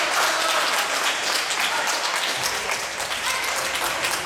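Spectators clapping and cheering, a dense patter of hand claps with voices calling out over it.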